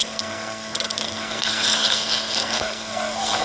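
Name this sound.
goose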